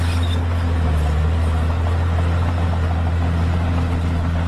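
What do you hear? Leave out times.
Diesel engine of a Komatsu D51PX crawler bulldozer running steadily under load, its pitch dipping and recovering several times as the load changes.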